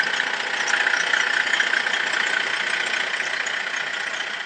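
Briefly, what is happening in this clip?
Freightliner M916A3 6x6 truck's diesel engine running quietly.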